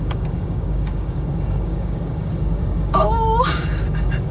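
Steady low rumble of a car idling, heard from inside the cabin. About two and a half seconds in, a brief high-pitched cry slides up and down, followed by a few short vocal sounds.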